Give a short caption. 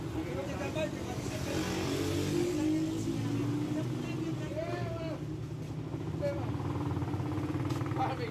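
An engine running steadily, with indistinct voices talking in the background.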